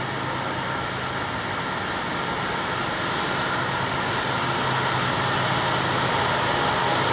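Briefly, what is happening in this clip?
Diesel locomotives of a BNSF double-stack freight train approaching and passing.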